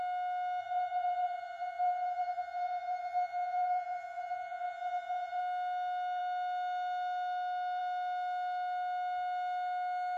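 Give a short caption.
Darley Model 2 tornado siren sounding a steady tone at full speed during a siren test.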